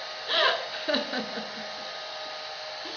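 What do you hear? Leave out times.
Handheld hair dryer blowing steadily, drying fresh paint, with a few short bursts of a woman's laughter over it.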